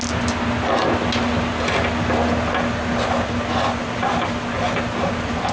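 Small tumbled and raw crystal stones clicking and clacking against each other and being set down on a tabletop: a string of light, irregular knocks, loudest about half a second in. A steady low hum runs underneath.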